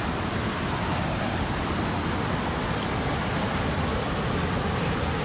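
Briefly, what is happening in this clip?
Steady, even rushing noise that never breaks.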